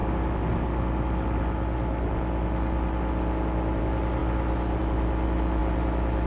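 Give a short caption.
Paramotor engine and propeller running steadily in flight, a loud even drone.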